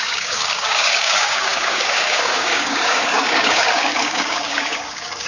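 Sesame (gingelly) oil poured in a thick stream from bowls into a large metal pan, a steady splashing gush that tapers off near the end.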